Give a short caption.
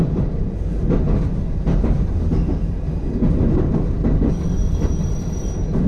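Train running on the rails, heard from inside the front car as it nears its terminal station.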